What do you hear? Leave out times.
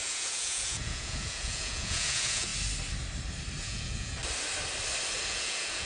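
Gas cutting torches hissing steadily as scrap cutters cut up a steam locomotive's steelwork, with an irregular low rumble underneath.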